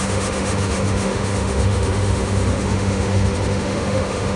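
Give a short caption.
Coloured pencil rubbing across paper in repeated shading strokes, a dry scratchy rasp.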